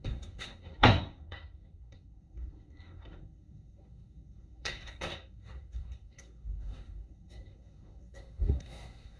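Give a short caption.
Scattered knocks and clicks of a wooden kitchen cabinet being handled: the tilt-out tray front pressed and tapped into place and the door below opened and moved.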